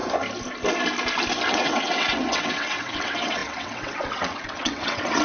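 Toilet flushing: a rush of water that starts suddenly and keeps going steadily as the bowl swirls and drains.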